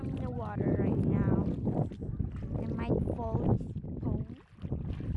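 Voices without clear words, heard several times, over a steady low rumble of wind on the microphone and shallow sea water.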